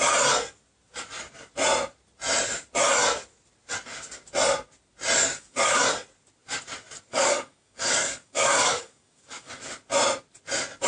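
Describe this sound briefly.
Heavy, forceful breathing of a man working through a long set of kettlebell snatches: short, sharp breaths in and out in a steady rhythm that follows the swings.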